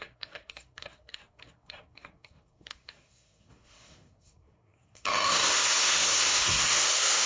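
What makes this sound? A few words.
angle grinder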